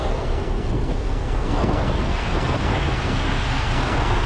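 Steady rush of wind across the microphone and water churning alongside a moving sportfishing boat, with the boat's engine running low underneath.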